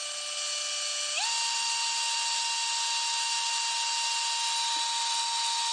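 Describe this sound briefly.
Cordless drill-driver spinning, driving an M3 screw into a 3D-printed plastic part.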